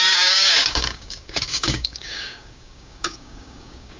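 A few sharp clicks and light knocks of pliers and a metal spade connector being handled at a workbench, most of them between about one and two seconds in, with one more click a little after three seconds.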